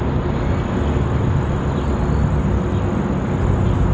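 Distant UH-60 Black Hawk helicopter, its rotor noise a steady low rumble, with a thin steady high-pitched whine over it.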